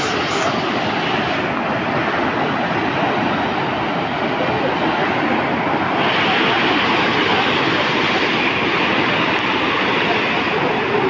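Muddy floodwater rushing fast down a swollen stream channel: a loud, steady wash of churning water. The sound turns brighter and hissier about six seconds in.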